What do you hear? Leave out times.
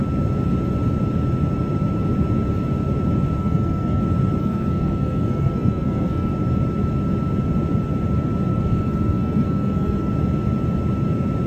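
Steady jet aircraft noise in flight, heard from on board the tanker.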